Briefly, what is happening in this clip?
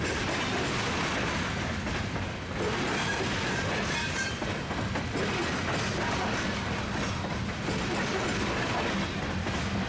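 CSX tank cars rolling over a railroad diamond crossing, the wheels clattering across the crossing's rail gaps.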